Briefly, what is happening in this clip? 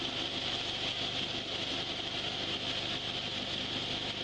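Coffee huller for dry beans running steadily under load, driven by a small engine, as dried coffee beans are fed through it and stripped of their parchment skins: a continuous mechanical rush over the low drone of the engine.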